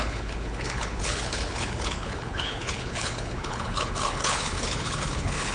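Wrapping paper on a small gift crinkling and tearing in faint, irregular rustles as it is unwrapped by hand.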